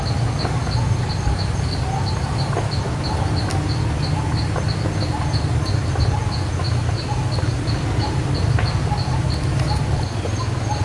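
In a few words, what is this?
insect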